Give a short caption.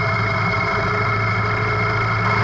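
Motorcycle engine running steadily at low speed while under way.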